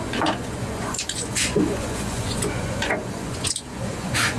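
Wet squelching and irregular sharp clicks of bivalve shells being handled and pried apart by hand, shell knocking on shell and on the board, about a click or two a second.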